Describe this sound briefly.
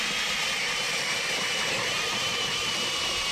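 Cordless drill driving an ice auger bit through lake ice: a steady motor whine under load with the grinding of the blades.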